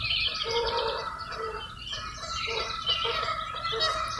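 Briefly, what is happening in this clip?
Many birds calling and chirping together, a dawn chorus.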